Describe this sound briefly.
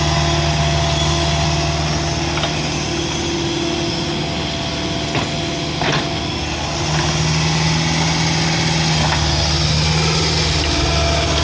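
Caterpillar mini excavator's diesel engine running steadily as it digs, its note swelling and easing as the hydraulics take load, with three sharp knocks spread through.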